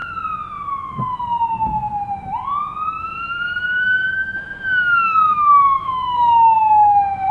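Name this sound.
siren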